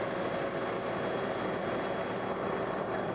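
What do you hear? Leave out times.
Fire hose nozzle flowing a steady stream of water, with the fire engine's pump running.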